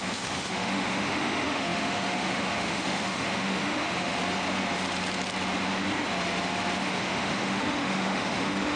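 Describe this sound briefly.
Cat 550 wheeled harvester running hard, its diesel engine and hydraulics working the dangle processing head, with wood cracking and splintering as the head grips and feeds a tree stem. Steady machine noise throughout, with a hydraulic whine that comes and goes.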